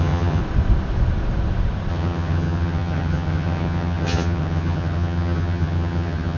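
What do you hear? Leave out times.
Toyota Land Cruiser Prado driving along an off-road green lane, heard from a camera on its roof: a steady low rumble of engine and tyres.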